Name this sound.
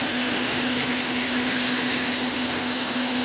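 frying chicken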